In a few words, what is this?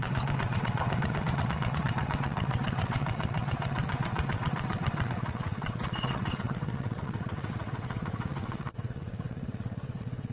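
tractor engine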